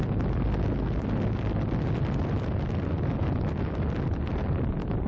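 Wind buffeting the microphone over the low, steady running of a Honda Silver Wing GT600 scooter's parallel-twin engine and road noise, ridden at low speed.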